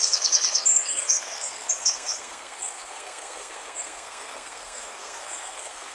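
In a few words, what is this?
bird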